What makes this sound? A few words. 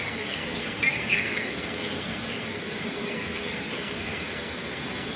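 birds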